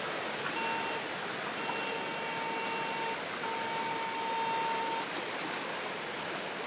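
Metal detector sounding a steady target tone three times, a short one about half a second in and then two longer ones of about a second and a half each, the signal that metal lies under the search coil. Behind it a steady hiss of background noise.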